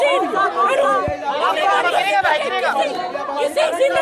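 Several people talking at once in a tightly packed crowd: a woman's voice among overlapping chatter from the people pressed around her.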